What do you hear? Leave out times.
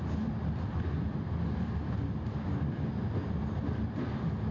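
Underground funicular car (Metro Alpin, built by Von Roll) running uphill through its tunnel, heard from inside the car: a loud, steady, low rumble of the running gear on the rails.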